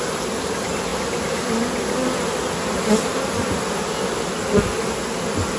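Honeybees humming steadily from an open brood box as a bee-covered frame is lifted out, with a couple of faint knocks from the frame or hive tool.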